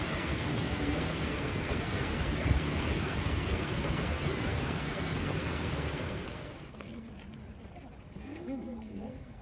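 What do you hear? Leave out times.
Wind blowing outdoors.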